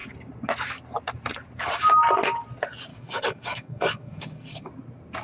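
Sharp scissors snipping through loops of yarn wrapped around a piece of cardboard, in a run of short, irregular cuts a few per second, with a louder, longer cut about one and a half seconds in.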